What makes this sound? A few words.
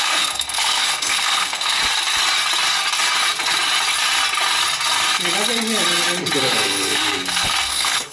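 chain hoist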